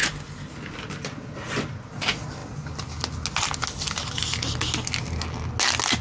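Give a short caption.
Pokémon card packaging being torn open by hand: a clear plastic blister shell crinkling and wrappers ripping.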